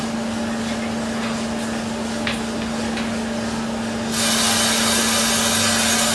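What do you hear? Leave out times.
Drum coffee roaster running with a steady motor hum.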